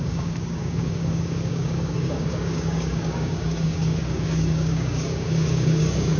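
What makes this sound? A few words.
engine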